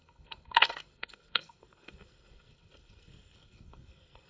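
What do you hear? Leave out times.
Gear and rifle handling noise while crouching in grass: low rustling with a few sharp clicks and knocks.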